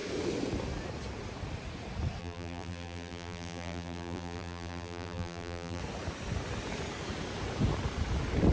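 Ocean surf washing onto a sandy beach, heard as a steady rush, with wind buffeting the microphone in gusts that grow stronger near the end.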